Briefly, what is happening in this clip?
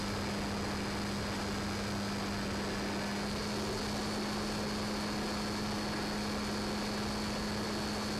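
Radio-controlled model airplane's motor and propeller running loud and close, as heard from a camera mounted on the plane.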